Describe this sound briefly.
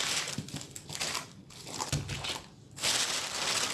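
Plastic packaging crinkling and rustling: a plastic mailing pouch being handled and opened and its plastic-wrapped contents pulled out, with a few brief pauses.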